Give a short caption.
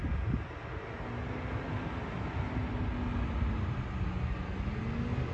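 Claas Axion 930 tractor's six-cylinder diesel engine running hard under the load of a mounted reversible plough, a deep steady rumble. Its note dips and recovers a couple of times as the plough pulls on the engine.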